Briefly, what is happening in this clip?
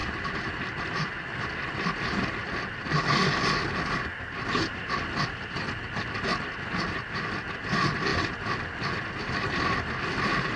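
Riding noise of a Honda Silver Wing 600 maxi-scooter in motion: wind rush with gusty buffeting over the engine and road noise.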